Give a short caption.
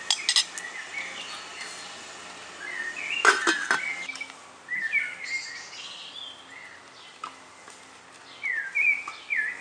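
Small birds chirping on and off, with scattered sharp clinks and knocks from a spoon in a steel pot and from tongs working a wood fire.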